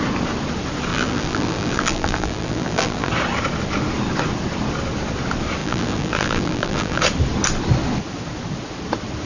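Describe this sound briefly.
Stiff leather pieces handled and folded on a cutting board.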